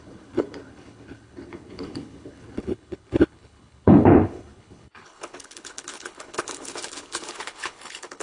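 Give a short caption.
Screwdriver driving the mounting screws of a doorknob lockset: a long run of rapid small clicks and scraping, pausing briefly a few times.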